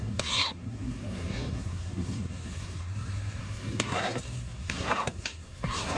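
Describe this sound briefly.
A metal stirring utensil scraping around the bottom of a large aluminium pan through thick ube halaya, in about eight irregular strokes. A steady low hum runs underneath.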